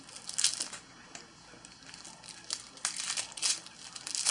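Foil wrapper of a Topps Chrome trading-card pack being torn open and crinkled by hand, in several crackly bursts, the loudest near the end.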